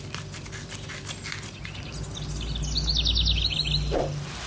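A bird chirping a quick run of repeated high notes in two short phrases over a low hum, with a few soft clicks before it and one sharp click just after.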